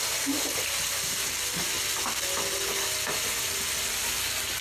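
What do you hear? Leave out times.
Beef, lamb and duck sizzling steadily on a hot grill pan, with chopsticks and a fork clicking and scraping against the pan as the meat is turned.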